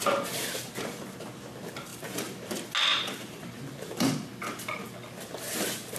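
A wooden bo staff knocking and clattering as it is worked through a karate form: three sharp knocks, the loudest a little past halfway.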